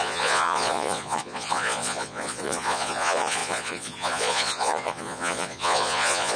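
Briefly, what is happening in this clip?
Muddy water sloshing and splashing in a plastic tub as a toy truck is scrubbed by hand and swished through it, with many irregular small splashes and clicks.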